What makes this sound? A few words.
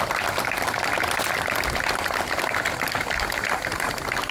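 applause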